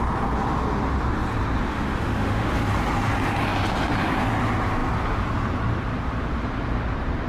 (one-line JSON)
{"title": "Blvd. Mariano Escobedo Ote., León Moderno, León, Gto., Mexico - Tráfico en el bulevar Mariano Escobedo.", "date": "2021-12-13 17:25:00", "description": "Traffic on Mariano Escobedo Boulevard.\nI made this recording on December 13th, 2021, at 5:25 p.m.\nI used a Tascam DR-05X with its built-in microphones and a Tascam WS-11 windshield.\nOriginal Recording:\nType: Stereo\nEsta grabación la hice el 13 de diciembre 2021 a las 17:25 horas.", "latitude": "21.11", "longitude": "-101.67", "altitude": "1794", "timezone": "America/Mexico_City"}